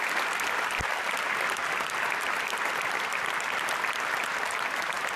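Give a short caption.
A large audience applauding in a concert hall.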